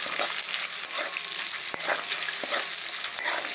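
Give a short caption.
Fried potato pieces and tomato sizzling in oil in a metal kadai, stirred with a metal spatula that scrapes and clicks against the pan.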